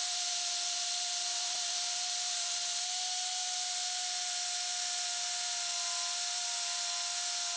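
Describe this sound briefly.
Gerima SMA 40-P plate beveler running steadily as it mills a notch into the edge of a clamped metal plate: a steady high whine over a strong hiss.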